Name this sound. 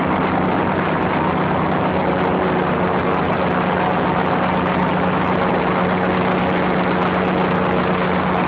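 mower engine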